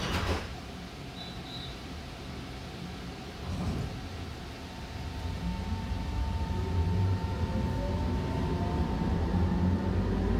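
Alstom Citadis light rail train heard from inside the car, pulling away from a station: its electric traction motors whine in several tones rising steadily in pitch as it accelerates, over a low rumble that grows louder. A brief clatter near the start and a short high beep about one and a half seconds in come before it moves off.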